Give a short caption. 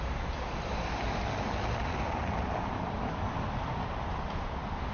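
Street traffic noise: vehicles passing by in a steady rumble, swelling a couple of times as nearer ones go past.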